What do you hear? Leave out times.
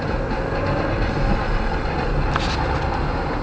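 Steady rumble of engine and road noise inside a car driving in city traffic.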